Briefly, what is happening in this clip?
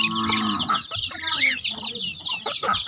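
A mixed flock of chickens, chicks and ducks calling.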